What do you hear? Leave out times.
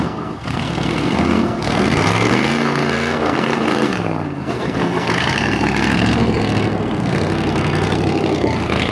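An old Ford F-series 4x4 pickup's engine revving up and down as the truck crawls over a rough dirt trail.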